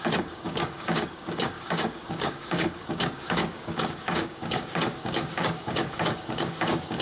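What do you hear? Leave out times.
Fischertechnik model grasshopper half-beam engine running on compressed air.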